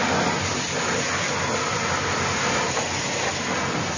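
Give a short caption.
High-pressure washer jet spraying onto a backhoe loader's steel arm and body: a steady hiss of water, with a low steady hum underneath.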